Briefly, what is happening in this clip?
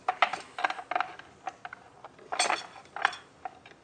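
Barber's tools and small hard items clinking and clattering as they are handled and set down on a workstation counter.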